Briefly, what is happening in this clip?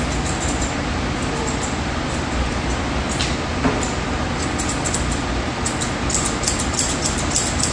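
Grooming shears snipping through a dog's coat.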